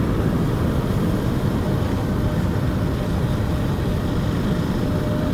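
Wind buffeting the microphone on a moving motorcycle, with the engine running underneath. A faint steady hum comes in about halfway through.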